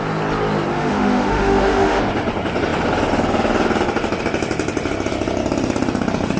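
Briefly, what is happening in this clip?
A motor vehicle engine passing close by.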